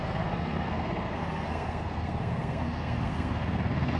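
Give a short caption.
Aircraft engine running steadily at a constant pitch, a low hum under a wide rushing noise.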